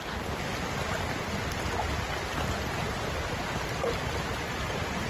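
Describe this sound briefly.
Shallow stream trickling.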